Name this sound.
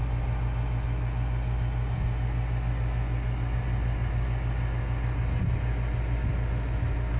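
hum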